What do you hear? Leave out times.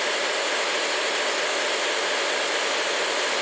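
Diesel-hydraulic locomotive's V12 diesel engine idling steadily while the locomotive stands before departure.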